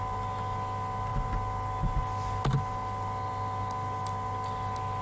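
A computer mouse clicking: one sharp click about halfway through and a few fainter clicks, over a steady electrical hum.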